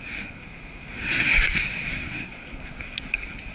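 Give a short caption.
Spinning rod being cast.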